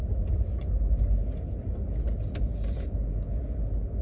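Steady low rumble of a car heard from inside the cabin, with no voice over it.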